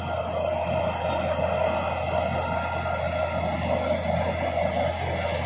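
Komatsu crawler bulldozer's diesel engine running steadily under load as its blade pushes a heap of loose dirt.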